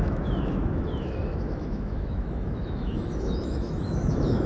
Braník woodland, a stormy night, rain and wind, Nad Údolím, Praha, Czechia - Dawn, first light, first birds
Also recorded from the continuous stream. The rain has stopped but the gusty wind continues. Traffic is still the background drone. Planes fly above. The birds sound distant, but a nuthatch and great tits are calling. Later robins, a blackbird, chaffinch and chiffchaff sing. Tram wheels squealing from the valley below create a high-pitched tone. A freight train rumbles past on the track very close to the microphones.
Praha, Česko, April 2022